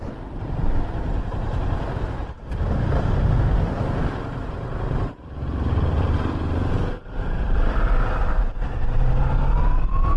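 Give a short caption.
Kawasaki Z400 parallel-twin motorcycle riding away with engine and wind noise.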